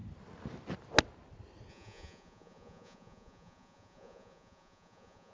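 Eight iron striking a golf ball off turf: one sharp click a little over half a second in, with a faint rush of the swing just before it. A released strike, with the clubface squared at impact.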